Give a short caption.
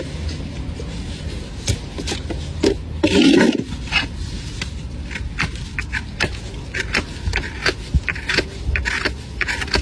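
Hoof knife paring the sole and frog of a Shire horse's shod hind hoof: a run of short, sharp scraping cuts.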